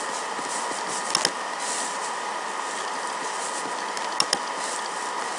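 Computer mouse button clicked twice, each a sharp pair of clicks in quick succession, about three seconds apart, over a steady faint hiss.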